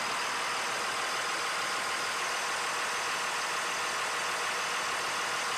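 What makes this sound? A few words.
diesel engine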